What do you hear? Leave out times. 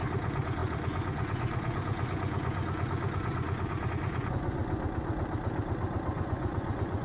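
Small fishing boat's open single-cylinder diesel engine running steadily with a fast, even chugging pulse.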